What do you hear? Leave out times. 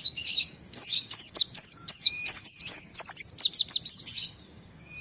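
White-eye (pleci) singing in the fast, agitated style.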